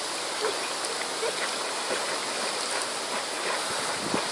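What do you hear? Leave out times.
Steady rush of wind and outdoor noise on the microphone.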